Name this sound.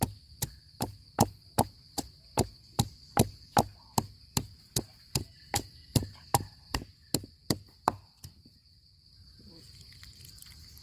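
mortar and pestle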